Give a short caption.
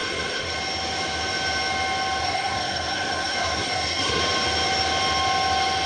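EMD two-stroke diesel locomotive running at idle close by, a steady engine sound with a whine of fixed tones. After a sudden cut, another locomotive engine runs with its pitch rising slowly as it revs up.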